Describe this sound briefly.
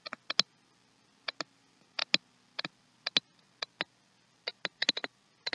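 Stylus tip tapping and clicking on a tablet screen during handwriting: a quick, irregular series of sharp ticks, often in close pairs, as strokes of letters are put down and lifted.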